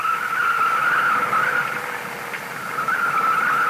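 Car tyres squealing through tight hairpin turns, in two long wavering swells that dip about halfway through, over a faint steady tone.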